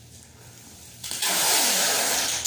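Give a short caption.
Packing tape pulled off its roll across a cardboard box.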